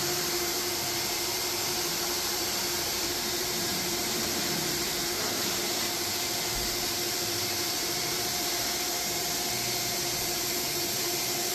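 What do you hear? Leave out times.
Air Shammee car-wash air dryer blowing through its corrugated hose: a steady motor hum over a loud rush of air.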